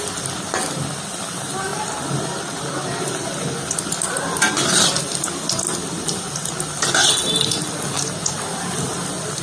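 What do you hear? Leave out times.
Batter-coated vegetable cutlets deep-frying in refined oil in a kadai, the oil sizzling and crackling steadily. Sharp metal clicks come from a slotted spoon and spatula against the pan.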